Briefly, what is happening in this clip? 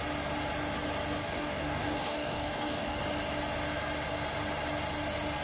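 CNC router spindle running steadily, its bit carving into wood with a constant whine over the cutting noise.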